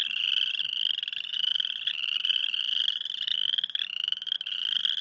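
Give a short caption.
A dense frog chorus: many frogs calling at once in short, high, overlapping calls that repeat without a break.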